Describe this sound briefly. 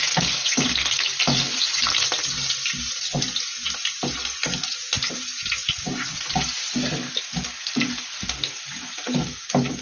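Chopped garlic and cumin seeds sizzling in hot oil in a nonstick kadhai, stirred with a wooden spatula, with many small crackles and knocks.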